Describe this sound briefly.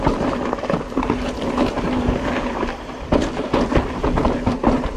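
Mountain bike descending a rough, rocky downhill trail: continuous rattle and clatter of the bike over rock and roots.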